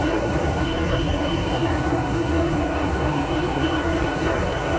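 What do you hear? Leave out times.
Norfolk Southern diesel locomotives, led by an EMD SD70ACe, running close by with a steady rumble and one steady tone held throughout.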